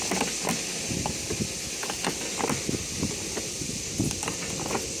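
A BMW 7-Series driver's door lock worked by hand with the mechanical emergency key blade: a handful of sharp metal clicks as the key goes in and turns. The loudest click comes about three-quarters of half a second in, and two more follow a little over one and a half seconds in, over a steady hiss.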